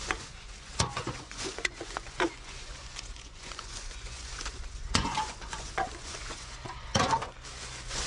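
Black plastic garbage bag rustling and crinkling as hands rummage through it, with sharp clinks and clatters of empty cans and bottles, loudest about one, five and seven seconds in.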